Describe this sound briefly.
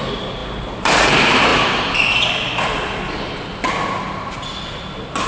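Badminton rackets striking a shuttlecock during a doubles rally.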